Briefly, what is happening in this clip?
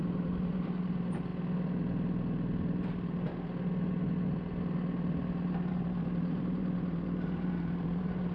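John Deere loader tractor's diesel engine running.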